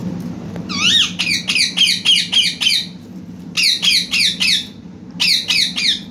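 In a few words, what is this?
parakeet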